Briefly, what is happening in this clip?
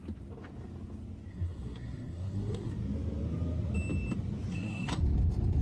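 Car driving on a winding road, heard from inside the cabin: steady engine and road rumble, with the engine note rising as it picks up speed.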